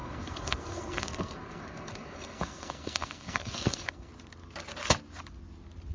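Mail and a package being pulled out of a mailbox: paper and packaging rustling amid a run of small clicks and knocks, with one sharp knock about five seconds in, then footsteps.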